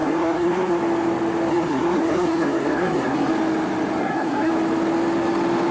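Valtra tractor's diesel engine running at a steady, unchanging pitch as the tractor drives slowly past.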